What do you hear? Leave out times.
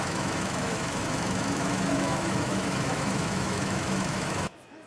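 Industrial sewing machine running fast as it stitches leather: a steady motor hum with rapid needle clatter.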